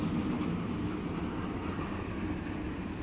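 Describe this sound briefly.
Container freight train rolling past on the rails: a steady rumble of wagons and wheels on track.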